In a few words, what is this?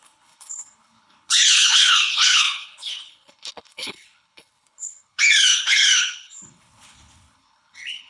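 parrot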